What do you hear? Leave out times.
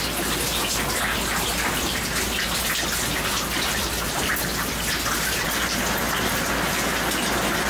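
Steady rain falling.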